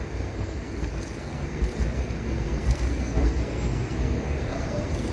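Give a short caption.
Outdoor background: a low steady rumble with faint, steady high-pitched insect trills over it; no clear bird call stands out.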